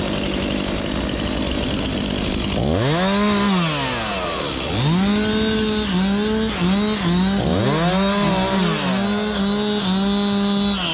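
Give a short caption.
Two-stroke chainsaw revved in a run of short throttle blips, each rising and falling.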